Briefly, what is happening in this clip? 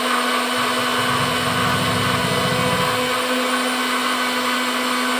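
Electric countertop blender grinding tomatoes, shallots and garlic with water into a spice paste. A few short knocks come first.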